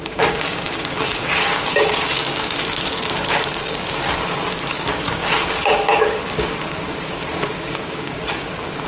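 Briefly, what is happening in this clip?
Potato-and-celery-leaf pancakes sizzling in oil in an electric skillet.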